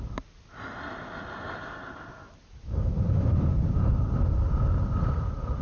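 ASMR breathing and blowing close to the microphone: a breath blown onto the mic, a small click just under half a second in, a softer in-breath, then a long slow blow from about two and a half seconds in.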